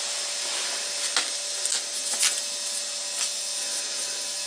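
A few light clicks and taps, the sharpest about one and a half seconds in, as paper screen cards are handled and a new one is laid onto a paper phone prototype. Steady hiss and a faint hum run underneath.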